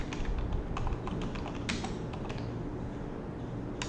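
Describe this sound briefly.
Computer keyboard being typed on.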